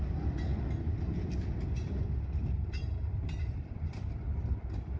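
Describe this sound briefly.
Diesel shunting locomotive HAS 77 running as it moves a KiHa 183 series railcar through the yard, its engine giving a low rumble while the wheels clack over rail joints and points.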